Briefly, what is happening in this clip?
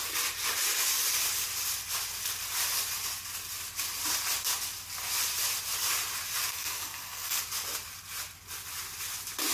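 Shiny metallic gift wrap crinkling and tearing as a present is unwrapped by hand: irregular sharp rips and crackles.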